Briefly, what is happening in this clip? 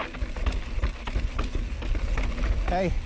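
YT Jeffsy carbon mountain bike descending dry, rocky dirt singletrack: tyres rumbling over dirt and stones and the bike rattling and clicking over the bumps, with wind buffeting the microphone.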